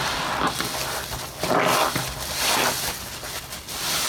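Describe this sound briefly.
Yellow sponge loaded with shaving-cream lather being squeezed and wrung by hand over a sink of soapy water: wet squishing of foam and water in several irregular swells.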